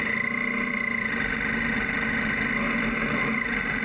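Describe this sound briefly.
BMW F650 GS motorcycle engine running steadily at low revs as the bike rolls slowly, heard from a camera mounted low on the bike.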